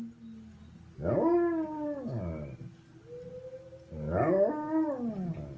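German shepherd howling twice, each a drawn-out pitched call that rises quickly and then slides down over about a second and a half.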